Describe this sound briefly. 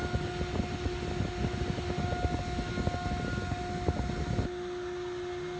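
Small CNC milling machine spindle running with a steady hum while a fine end mill cuts gear teeth into a brass blank.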